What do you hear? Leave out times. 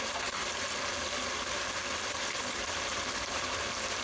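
Chicken pieces cooking in a pot of shallow liquid on the stove.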